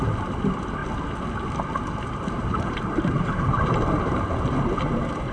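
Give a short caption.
Muffled underwater noise picked up by a camera in a waterproof housing.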